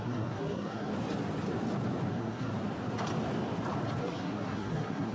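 Milan's 1928-built class 1500 'Ventotto' tram rolling on its rails toward the listener over a steady low city rumble, with a few sharp clicks along the way.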